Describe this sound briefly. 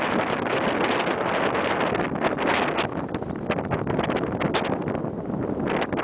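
Wind buffeting the microphone of a camera on a moving road bicycle.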